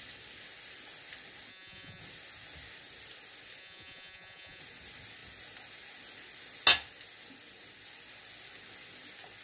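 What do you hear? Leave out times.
Vegetable and shrimp fritter batter sizzling in hot oil in a frying pan, a steady hiss.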